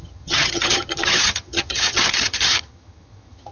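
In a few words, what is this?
ferro rod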